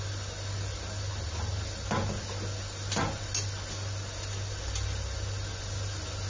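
Cubed eggplant being dropped by hand from a metal colander into a clay güveç pot: a few scattered soft knocks and clinks as pieces land and the colander touches the pot, over a steady low hum.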